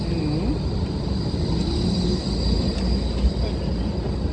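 A tram passing slowly at close range: a steady rumble from its running gear, with a thin high whine held above it.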